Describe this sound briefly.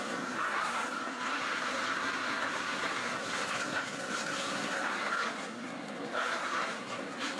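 Timberwolf TW S426TDHB green waste shredder running while processing branches: a steady engine drone whose pitch dips and recovers several times as material is drawn in and broken up by its forged steel hammers, with a rough, rushing crunch of chips blowing out of the discharge chute.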